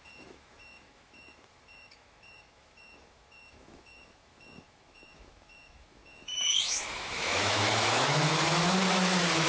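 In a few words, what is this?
multirotor drone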